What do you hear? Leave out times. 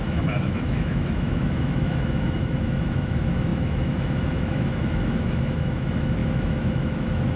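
Steady cabin noise of a Boeing 737-800 in flight, heard from a window seat behind the wing: a deep, even rumble of the CFM56 engines and airflow, with a few faint steady whining tones above it.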